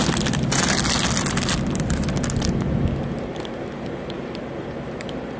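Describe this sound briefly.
Clear plastic bags crinkling and rustling as bagged jewelry is handled and pulled from a box.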